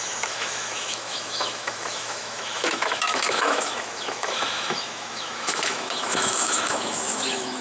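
Rustling and clicking from a handheld camera and wires being handled, in two short bursts about three and six seconds in, over a faint steady hiss.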